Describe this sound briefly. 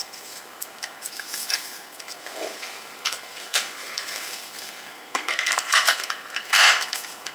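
Small clicks, taps and scrapes of hard parts and tools being handled, irregular and scattered.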